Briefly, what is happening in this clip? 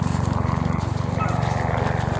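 Crackling and rustling, like dry brush and twigs being pushed through and handled close to the microphone, over a steady low hum.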